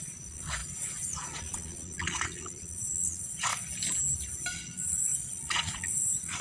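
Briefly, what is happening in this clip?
Steady high-pitched insect drone at the water's edge, with scattered sharp clicks and light splashes, and a couple of short pitched calls.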